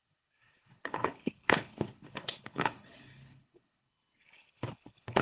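Sharp plastic clicks and rustling as a small plastic circuit breaker (overload cutout) and its wires are handled: a run of several clicks and knocks, a pause, then another short group near the end.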